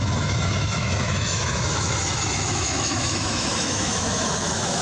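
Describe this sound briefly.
Twin-engine jet airliners passing low overhead on final approach, one after another: a loud jet engine roar with a high whine whose pitch sweeps down as each plane goes over.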